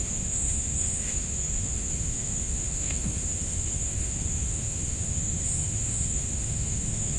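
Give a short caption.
Steady, high-pitched drone of insects, with a low rumble underneath and a few faint clicks.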